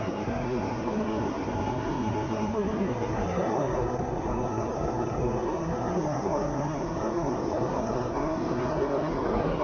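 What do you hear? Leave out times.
Steady jet engine and airflow noise inside an F-16 fighter's cockpit during display manoeuvres.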